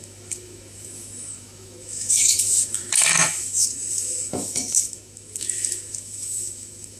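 Metal fishing-trace hardware clinking and rattling as it is handled: a cluster of clinks about two seconds in, the loudest about three seconds in, and another clink about four and a half seconds in, with a few lighter ticks after.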